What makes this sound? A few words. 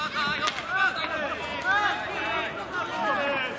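shouting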